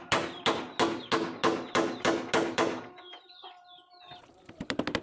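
A hammer nailing two wooden planks together, about three strikes a second for nearly three seconds. A short clucking bird call follows, then a quick run of light clicks near the end.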